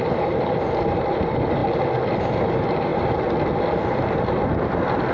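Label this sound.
wind noise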